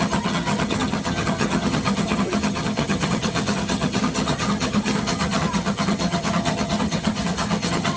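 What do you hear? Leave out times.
Steam tram locomotive running, heard from its open cab: a steady, rapid rattling beat from the engine and running gear.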